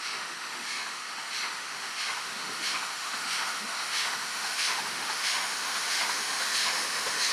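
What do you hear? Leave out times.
Steam locomotive passing with its train.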